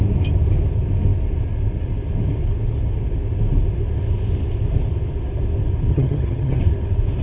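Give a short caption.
Steady low rumble of a moving passenger train heard from inside the carriage, with a few faint sharp clicks scattered through it.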